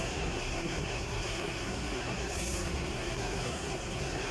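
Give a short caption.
Class 390 Pendolino electric train at the platform, giving a steady hum with a faint steady whine.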